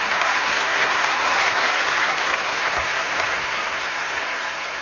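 Concert-hall audience applauding steadily after a symphony performance, gradually fading over the last few seconds.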